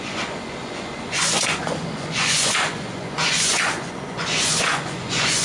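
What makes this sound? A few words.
magazine pages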